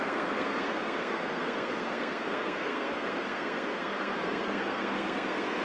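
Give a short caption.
Steady rushing hum of distant city traffic, even throughout, with no distinct knocks or calls standing out.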